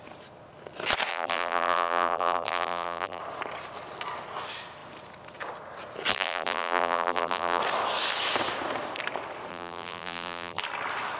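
Hockey pucks shot at a goalie: a sharp crack of the stick striking the puck three times, about five seconds apart, with smaller clicks around them. Each crack is followed by skate blades scraping across the ice.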